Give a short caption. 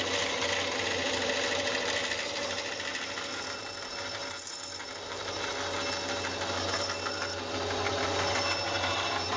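Bandsaw running steadily, a motor hum with a high whine, as its blade cuts through 1.5-inch foil-faced foam insulation board; the cutting noise swells and dips as the board is fed through in several passes.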